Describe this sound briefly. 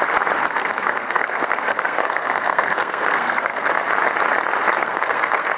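Audience applauding.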